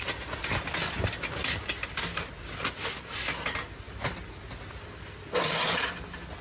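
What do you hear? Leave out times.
Metal wood-stove chimney pipe sections knocking, clinking and scraping as they are slid together and fitted onto the stove.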